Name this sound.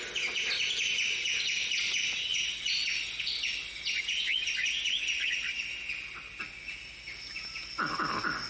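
birds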